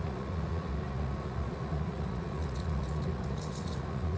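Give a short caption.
Gas stove burner running with a steady low rumble under a steel soup pot.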